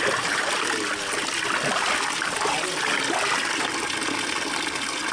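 Tap water pouring into a plastic basin of water, splashing as hands wash pieces of cow head meat in it. A steady rushing stream.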